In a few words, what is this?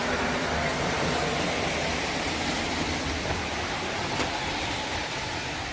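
rain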